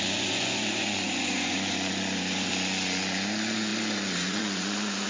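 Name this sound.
tractor engine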